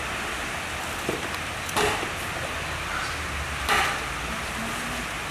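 Two sharp knocks about two seconds apart over a steady background hiss: the plastic colander of boiled chicken knocking against the steel pot it is draining in.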